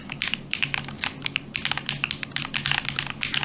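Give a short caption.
Typing on a Libra Mini mechanical keyboard with Akko Snow Blue Grey switches, POM jelly keycaps and a microfibre tissue added inside: fast, steady, clacky keystrokes with a few brief pauses.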